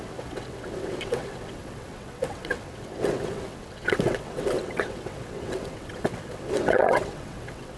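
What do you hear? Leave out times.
Underwater sound on a coral reef, picked up by a camera below the surface: faint scattered clicks and crackles over a low steady hum.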